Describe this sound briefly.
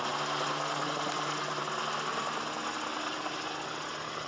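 Sportcopter Lightning gyrocopter flying overhead.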